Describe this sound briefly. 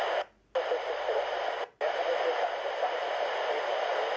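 Handheld airband radio scanner putting out static hiss in three bursts.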